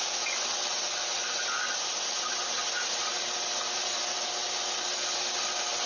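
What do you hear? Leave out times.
Ultrasonic cleaner running: a steady high-pitched hiss that does not change, with a few faint clicks of small metal engine parts being handled.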